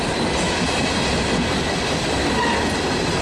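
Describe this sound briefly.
A freight train of open-top hopper cars rolls past close by. Steel wheels on rail make a steady, loud din that does not let up, with faint thin tones ringing above it.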